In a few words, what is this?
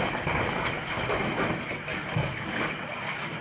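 caving gear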